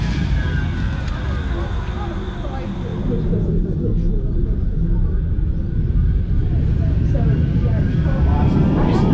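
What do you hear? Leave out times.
Manchester Metrolink tram (Bombardier M5000) running, heard from on board.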